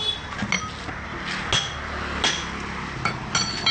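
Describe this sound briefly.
Hammer blows on steel tyre levers and a steel wheel rim, working the bead of a 9.00-16 truck tyre off the rim.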